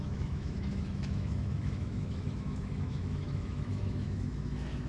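Low, steady rumble, as of a motor running nearby.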